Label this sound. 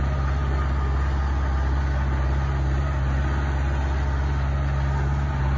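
diesel engine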